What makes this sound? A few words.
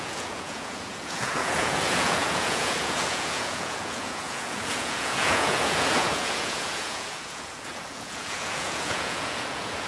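ocean waves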